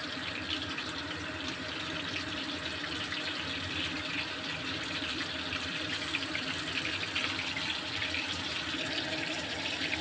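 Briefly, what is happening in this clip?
Meat slices shallow-frying in a little oil in a stainless steel wok, sizzling and crackling steadily.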